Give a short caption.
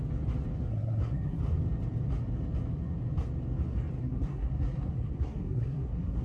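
Jet airliner engines heard from inside the cabin, spooling up.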